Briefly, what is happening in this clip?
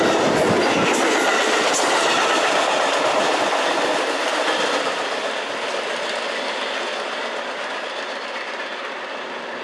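Amtrak train passing at speed behind a diesel locomotive.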